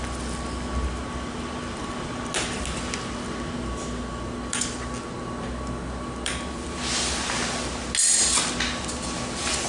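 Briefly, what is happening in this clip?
Vinyl decal film being handled and trimmed with scissors on a motorcycle fairing: a few faint clicks.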